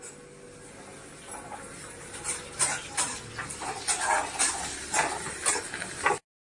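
Long metal stirrer scraping and clinking against a steel kadai while stir-frying, a quick series of sharp scrapes from about halfway through. The sound cuts off abruptly just before the end.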